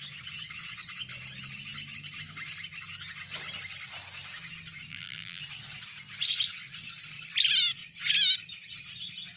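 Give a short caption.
Kutilang emas lure call played from an mp3 recording: dense, continuous bird chirping.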